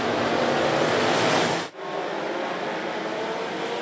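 Dirt-track race cars running on the oval, heard at a distance as a steady noisy drone. The sound cuts off abruptly about two seconds in and resumes slightly quieter with the next field of cars.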